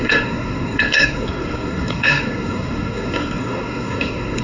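Hard, set pieces of peanut chikki clinking as they are lifted off the slab and set down on a glass plate: a few sharp clicks, two close together about a second in and one more a second later.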